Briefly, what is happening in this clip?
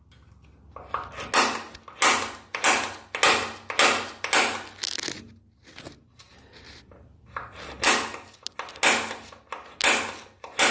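An automatic punch snapping again and again against the metal of a glass door's bottom pivot, peening the adjustment threads so they can't back down.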